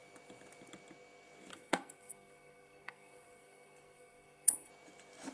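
Sharp clicks and taps of a soldering iron and a circuit board in its plastic housing while a capacitor is desoldered: one click about two seconds in, a louder sharp one near five seconds, then a short flurry of small clicks and scraping as the board is moved. A faint steady electrical hum runs underneath.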